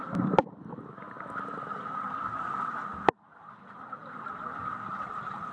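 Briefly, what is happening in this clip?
Muffled underwater pool sound picked up by a submerged camera.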